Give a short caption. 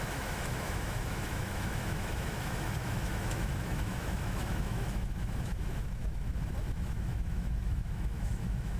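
Cabin noise of a Fokker 100 on its takeoff roll: the rear-mounted Rolls-Royce Tay turbofans spool up to takeoff power.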